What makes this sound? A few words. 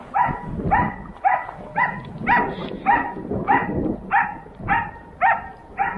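dog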